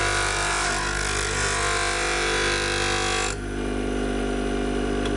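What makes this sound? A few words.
bench grinder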